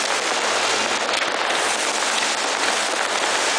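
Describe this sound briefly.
Ground-level pyrotechnic fountains (gerbs) spraying sparks with a steady, dense hissing crackle.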